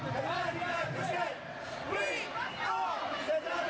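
Voices of a crowd of marching picketers, several people calling out and shouting at once.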